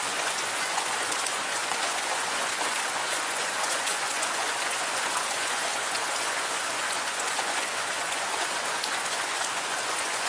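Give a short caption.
Steady rain falling, an even hiss with a few scattered louder drop taps.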